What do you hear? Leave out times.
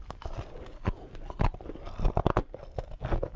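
Hard ice being bitten and chewed: a dense, irregular run of sharp crunches and cracks as chunks of ice break between the teeth.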